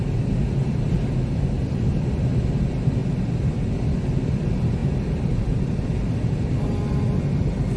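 Steady low rumble of a car driving on a highway: road and engine noise.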